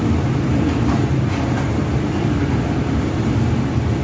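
Laminar flow cabinet's blower fan running with a steady hum. Two faint ticks come about one and one and a half seconds in.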